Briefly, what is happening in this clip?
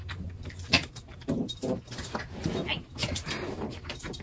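Small plastic clicks and handling rustles from a glitter glue tube being fiddled with and squeezed.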